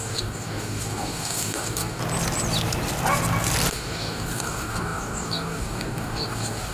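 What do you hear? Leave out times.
Dandelion stems snapping as they are picked by hand.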